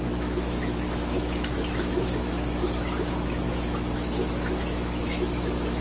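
Aquarium water bubbling and trickling from the fish room's air-driven sponge filters over a steady low hum, with a few faint small clicks.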